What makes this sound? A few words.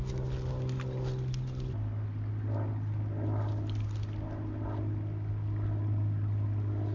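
motor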